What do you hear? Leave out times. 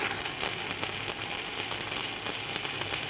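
Stick-welding arc burning an eighth-inch 7018 rod at 95 amps from an Everlast PowerArc 200ST inverter welder: a steady, even crackling sizzle as the bead is laid. It is a smooth-running arc, set plenty hot for the rod.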